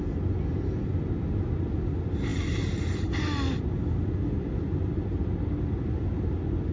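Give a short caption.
Steady cabin drone of an Airbus A321-231 in flight: engine and airflow noise from its IAE V2500 engines, heavy in the low end.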